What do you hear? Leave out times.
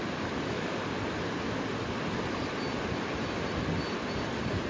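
Fast-running water rushing and churning in a steady, unbroken flow, foaming white over a shallow step.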